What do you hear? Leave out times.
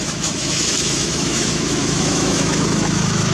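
A motor vehicle's engine running.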